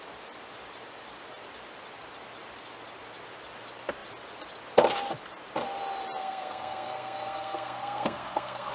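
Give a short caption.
Steady road and tyre noise of a car driving along a highway behind a truck, heard from inside.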